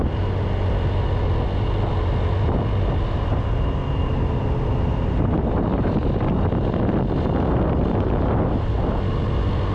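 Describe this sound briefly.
Motorbike engine running steadily while riding, with wind noise on the microphone.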